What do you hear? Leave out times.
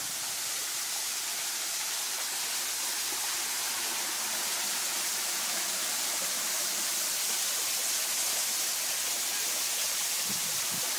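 Steady rush of falling water from a waterfall, growing steadily louder.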